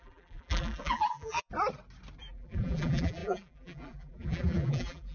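A sudden loud clattering noise about a second in, then a dog barking in repeated bursts inside a car.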